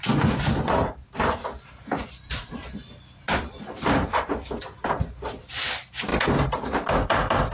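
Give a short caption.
Hammer blows and knocks on wooden wall framing and paneling during demolition, many hits in quick runs with short pauses between.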